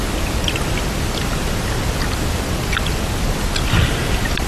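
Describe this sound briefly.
Underwater ambience heard through a submerged camera.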